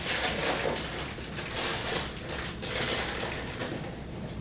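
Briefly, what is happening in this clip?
A Pembroke Welsh Corgi shoving its nose and chest through fresh snow.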